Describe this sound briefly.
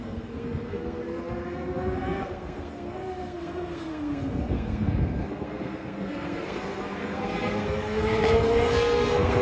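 Racing superbike engines on the circuit at high revs, their pitch rising and falling as the bikes pass.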